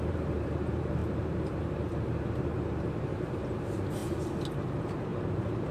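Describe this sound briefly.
Steady drone inside a truck cab, the engine idling and the air conditioning running.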